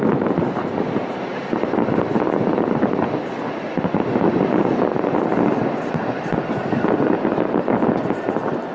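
Fireworks display: a dense, continuous barrage of rapid pops and bangs from bursting aerial shells, swelling and easing in waves about every two seconds.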